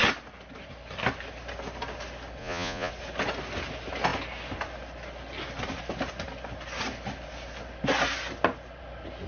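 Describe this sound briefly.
A cardboard box being opened and unpacked: cardboard rustling and scraping, with many irregular clinks and knocks as aluminium and plastic seeder parts are lifted out and set on a wooden bench.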